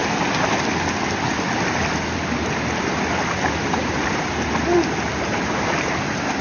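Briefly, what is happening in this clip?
Shallow rocky river rapids rushing steadily, with the splashing of dogs wading through the current.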